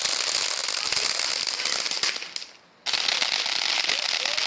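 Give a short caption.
Ground fountain firework spraying sparks with a dense, hissing crackle.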